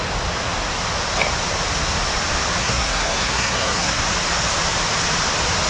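A steady, even rushing noise with no pitch to it, with one small click about a second in.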